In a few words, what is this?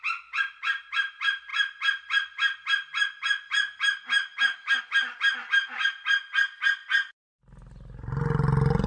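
hawk-eagle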